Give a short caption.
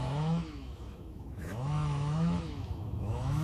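Single-cylinder two-stroke Moster 185 paramotor engine being turned over by its recoil pull-starter on a cold start.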